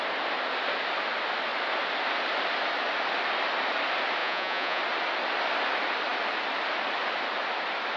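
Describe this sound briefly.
Ocean surf washing continuously: a steady hiss of breaking waves with only slight, slow swells in loudness.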